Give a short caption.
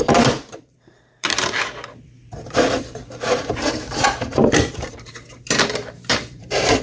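Wooden fingerboard ramp pieces handled on a tabletop: irregular knocks, taps and scraping as they are picked up, slid and set down.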